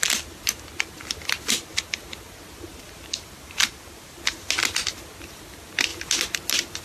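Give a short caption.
Plastic clicks and clacks of a 3x3 mirror cube's layers being turned quickly by hand during a solve. They come in irregular bursts of rapid turns separated by short pauses.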